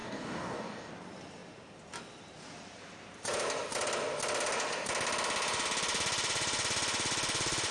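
Pneumatic riveting hammer driving a red-hot steel rivet into a railway bogie frame. A loud, very fast hammering starts about three seconds in, stops briefly a few times, then runs on steadily and cuts off near the end. Before it there is only quieter background noise.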